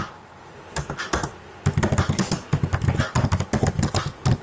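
Typing on a computer keyboard: a few light keystrokes about a second in, then a quick, steady run of key clicks from about two seconds on.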